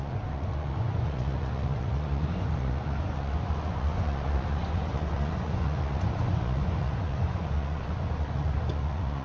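Steady low rumble of road traffic, with no single vehicle standing out.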